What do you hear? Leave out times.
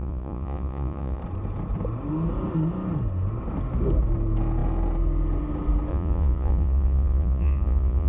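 Camper van driving slowly over a rough, rocky dirt track, heard from inside the cab: a steady low rumble with frequent knocks and clattering as the van jolts over the ruts.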